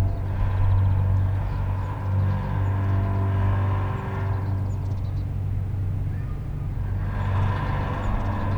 Kienbergpark, Berlin, Deutschland - ropeway post drone
For the IGA (international garden exhibition) 2017, a ropeway was built across the Wuhle river valley, stretching over a few hundred meters . While the ropeway is running, it creates vibrations and resonances in the pole beneath.
(SD702, SL502 ORTF)